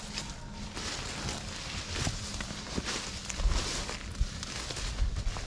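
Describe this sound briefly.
Footsteps pushing through dense, leafy kudzu undergrowth: irregular rustling and brushing of vines and leaves against legs, with soft thuds of steps on the ground.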